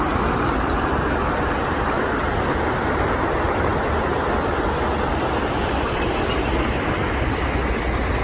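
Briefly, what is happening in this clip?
Stream running over rocks: a steady rushing hiss of flowing water.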